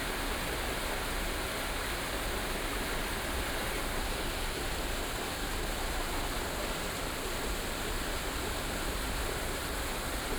大佳里, Taipei city - Aircraft flying through
Traffic Sound, Aircraft flying through, Binaural recordings, ( Keep the volume slightly larger opening )Zoom H4n+ Soundman OKM II